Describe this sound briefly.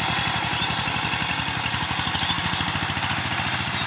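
CHANG TUO 12-horsepower power tiller's single-cylinder diesel engine running steadily under load while tilling, growing gradually fainter as the tiller moves away.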